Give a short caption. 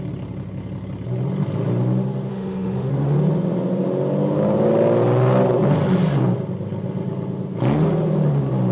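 Nissan 370Z's 3.7-litre V6 revved again and again at standstill through a loud straight-piped exhaust, each rev climbing and falling back with sharp crackles at several of the peaks.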